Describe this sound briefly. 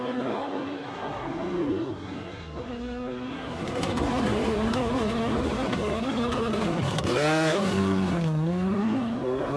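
Classic rally cars, Porsche 911s among them, accelerating hard one after another: engine pitch climbs and drops back with each gear change, with a few sharp dips and recoveries as they brake and pull out of corners.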